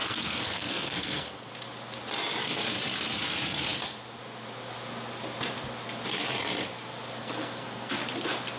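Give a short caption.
Knife blade scraping and cutting into old plaster wall in rapid repeated strokes, with stretches of more continuous scratching. The crack is being chased, opened out into a V-groove down toward the wood lath. A faint steady low hum runs underneath.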